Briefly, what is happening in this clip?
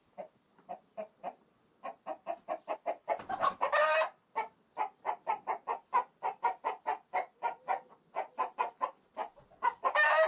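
Hen cackling.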